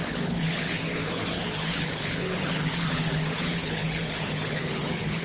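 A pack of big-block dirt modifieds racing past at speed, their big-block V8 engines running loud and steady in one continuous blended sound.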